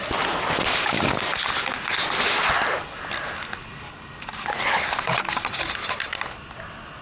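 Rustling and clicking handling noise from a handheld camera being moved quickly, with a string of sharp knocks and taps. The noise is busiest in the first half and again about five seconds in, then dies down.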